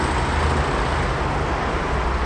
Berlin: Messpunkt Kottbusser Damm / Boppstraße - Klangvermessung Kreuzkölln ::: 08.05.2008 ::: 08:55
Berlin, Germany